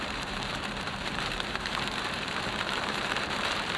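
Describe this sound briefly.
Heavy monsoon rain pelting a moving car's roof and windshield, heard from inside the cabin, mixed with the hiss of tyres on the flooded road. A steady, dense rush that barely changes.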